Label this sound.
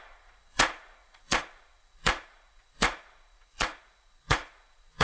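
pistol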